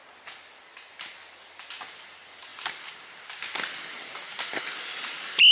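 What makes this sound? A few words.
ski poles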